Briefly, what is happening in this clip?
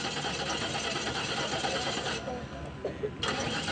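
Indistinct voices.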